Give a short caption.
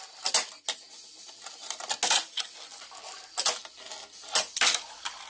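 A Tech Deck fingerboard being ridden on a wooden table and plastic ramps: repeated sharp clacks as the board and trucks pop and land, with short stretches of wheels rolling and scraping between them.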